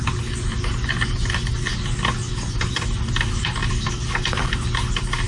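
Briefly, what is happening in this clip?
Small precision screwdriver driving a screw into the side of a metal meter case: a run of light, irregular clicks and ticks. A steady low hum runs underneath.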